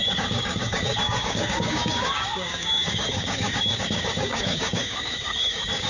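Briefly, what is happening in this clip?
A kitchen knife sawing and scraping through raw pork on a plastic bag, over the steady high chirring of night insects.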